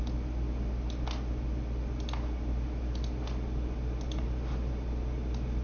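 Computer mouse clicking: about a dozen short, sharp clicks at irregular moments, some close together in pairs, over a low steady hum.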